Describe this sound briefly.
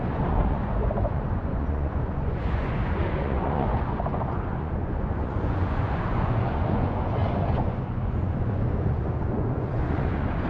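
Traffic passing through a city intersection: vehicles going by one after another.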